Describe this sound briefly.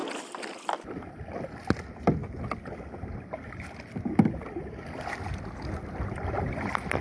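Kayak paddling on open water: paddle strokes splash and knock against the plastic kayak.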